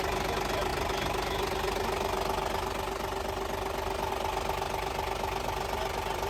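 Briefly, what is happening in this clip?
Isuzu 6SD1 inline-six diesel engine idling steadily, heard close up in the open engine bay, with rapid, even diesel clatter over a steady hum.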